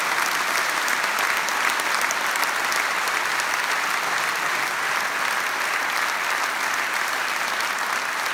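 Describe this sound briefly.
Large theatre audience applauding: dense, steady hand-clapping with no break.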